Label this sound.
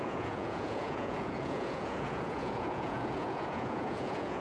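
freight train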